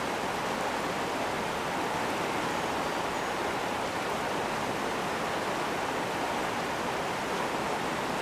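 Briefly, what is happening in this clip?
Steady rush of fast-flowing river water, an even, unbroken noise.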